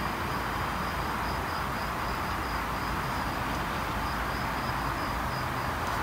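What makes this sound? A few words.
cricket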